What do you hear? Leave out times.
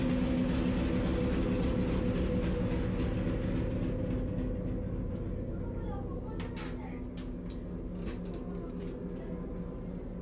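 Steady diesel-engine drone with a deep low hum, a recorded engine-room soundscape played through speakers in a preserved submarine.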